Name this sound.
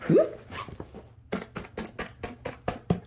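canvas roll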